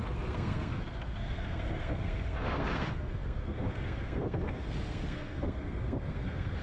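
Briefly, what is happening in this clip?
Wind rushing over the microphone of a camera on a mountain bike descending a paved road at speed, a steady loud rush.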